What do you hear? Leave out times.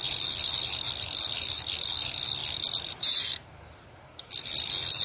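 High, dense insect chorus shrilling with a fast pulse.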